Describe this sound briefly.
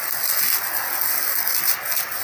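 A clump of dry old man's beard lichen being teased apart and fluffed up by hand: faint rustling and crackling with small scattered snaps.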